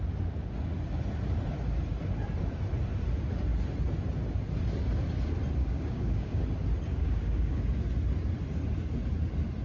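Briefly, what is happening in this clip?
Freight train of autorack cars rolling past: a steady low rumble of steel wheels on rail.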